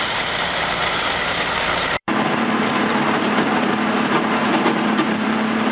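Heavy off-road vehicle engine running under load. After a brief cut about two seconds in, it becomes a steady engine drone with a low hum, heard from aboard the moving vehicle.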